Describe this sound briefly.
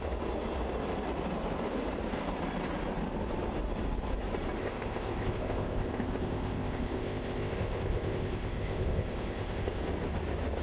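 Mixed freight train's tank cars and covered hoppers rolling past close by: a steady, unbroken noise of steel wheels running on the rails, heavy in the low end.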